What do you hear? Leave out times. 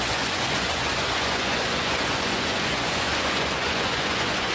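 Pressure washer running steadily, its pump motor humming under the hiss of the water jet blasting dirty wooden decking.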